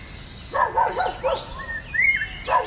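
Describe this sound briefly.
A dog barking in short runs of a few barks each.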